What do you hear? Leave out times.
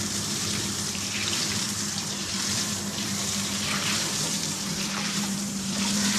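Water spraying hard from a garden hose.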